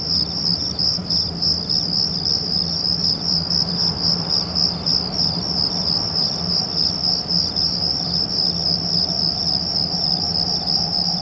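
Crickets chirping in a steady, rapidly pulsing trill, with a faint low hum underneath.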